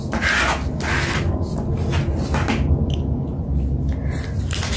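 A square sheet of origami paper rustling and sliding in a few short swishes as it is folded along its diagonal and creased by hand, with a sharp click about three seconds in.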